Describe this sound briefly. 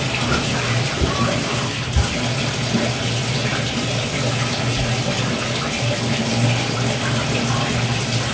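Bathtub tap running steadily while a dog is washed in the tub.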